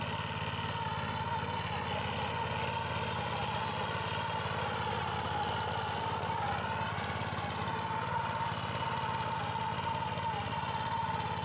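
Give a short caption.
Power weeder engine running steadily under load as its rotary tines till through tall grass and soil.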